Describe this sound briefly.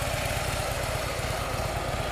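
Harley-Davidson Twin Cam 110 air-cooled V-twin engine running loud and close.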